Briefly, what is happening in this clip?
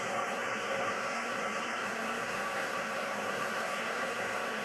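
A handheld craft heat gun (embossing heat tool) running steadily, its fan blowing hot air with a thin steady whine over it, as it heats a shrink-plastic embellishment.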